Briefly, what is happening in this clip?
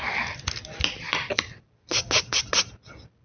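Soft breathy whispering in short bursts.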